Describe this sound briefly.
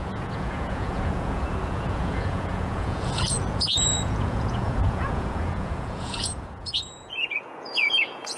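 Songbirds.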